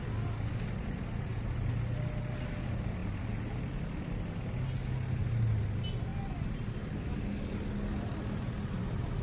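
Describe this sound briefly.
Bus engines idling close by and roadside traffic running steadily as a low, continuous drone, with faint voices of people in the background.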